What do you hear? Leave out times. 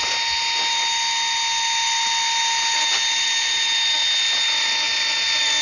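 Flextail ZERO battery-powered mini air pump running as it inflates a sleeping pad.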